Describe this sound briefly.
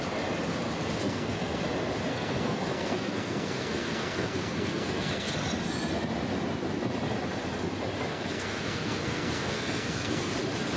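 Freight cars of a mixed train rolling past close by: a steady, loud rumble and clatter of steel wheels on the rails.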